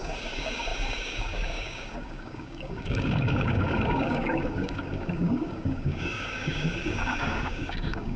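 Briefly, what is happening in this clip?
A scuba diver breathing through an open-circuit regulator, underwater.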